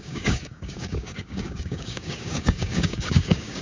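Plastic trim panel being worked into place in a car footwell by hand: irregular rubbing and scraping against carpet and plastic, with several light knocks, the sharpest near the end.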